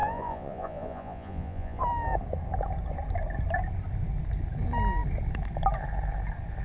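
Underwater ambience picked up by a diver's camera: a steady low rumble of water with scattered sharp clicks and a few short squeaky tones, near the start, about one and a half seconds in and about four and a half seconds in.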